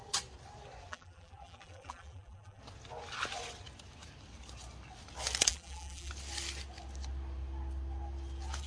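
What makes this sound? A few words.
hoe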